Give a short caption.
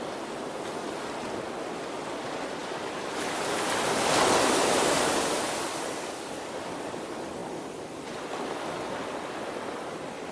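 Small waves breaking and washing up a sandy beach: a steady hiss of surf that swells as each wave breaks.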